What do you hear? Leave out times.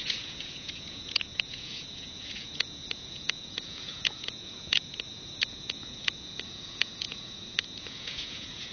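Steady, high-pitched drone of insects calling in the forest.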